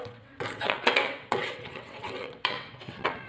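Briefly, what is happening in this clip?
A spoon scraping and knocking against a metal kadhai in quick, irregular strokes as it stirs a bubbling mixture of melted sugar-candy toys, coconut and ground nuts cooking down into barfi batter.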